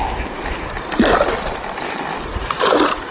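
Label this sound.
water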